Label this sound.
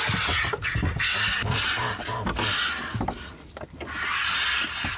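goat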